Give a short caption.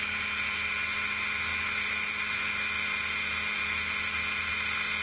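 Gyrobee gyroplane's engine and propeller running steadily at high power.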